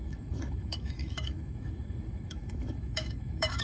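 Metal spoon clinking and scraping against a ceramic plate: a few separate clinks, then a quick cluster of them near the end, over a steady low rumble.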